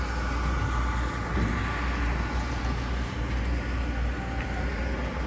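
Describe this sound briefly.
Engines of a docked passenger ferry running steadily: a deep, even rumble with a faint steady whine on top.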